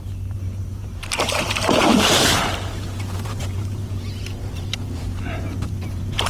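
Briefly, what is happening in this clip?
A hooked gar thrashes at the surface beside the kayak.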